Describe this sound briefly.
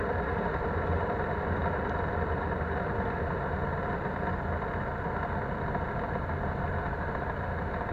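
A Polaris Sportsman 570 ATV's single-cylinder engine runs under way, mixed with rushing ride noise.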